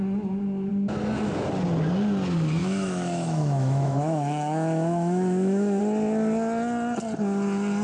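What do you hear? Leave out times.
Peugeot 306 rally car engine revving hard on a tarmac stage. The note climbs under acceleration and dips as the driver lifts and changes gear, with tyre squeal, over several short passes that cut abruptly from one to the next.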